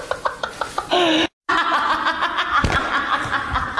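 A young man's hard, high-pitched laugh in rapid ha-ha pulses, about seven a second. It breaks off about one and a half seconds in, and another stretch of hard laughter follows.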